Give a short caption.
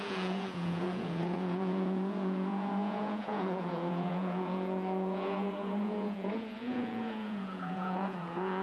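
Race car engines revving hard, the pitch rising and falling over and over as the cars brake and accelerate through slalom cone chicanes, with tyre squeal.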